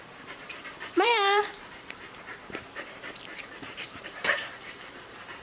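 Siberian husky giving one short vocal call that rises and then holds about a second in, with panting breaths around it.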